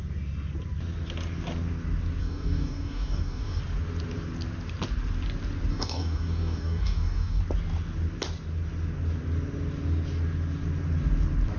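Inside a van while it drives: steady low road and engine rumble, with a few sharp clicks or rattles, the strongest about eight and a half seconds in.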